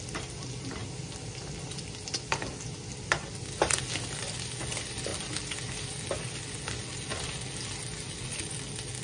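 Diced bacon sizzling in hot grease in a nonstick skillet, with scattered sharp pops. A wooden spatula stirs and scrapes the pieces across the pan.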